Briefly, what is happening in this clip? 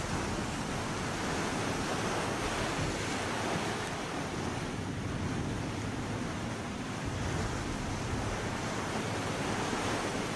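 Sea water rushing past a moving ship's bow, with wind buffeting the microphone: a steady wash of noise.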